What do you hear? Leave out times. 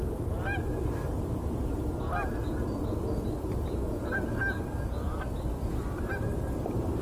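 Birds calling.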